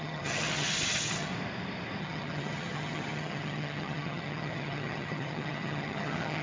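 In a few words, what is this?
train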